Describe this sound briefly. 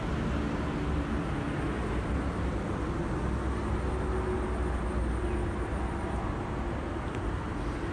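Steady low rumble of distant road traffic, with a faint high-pitched steady whine running above it for much of the time.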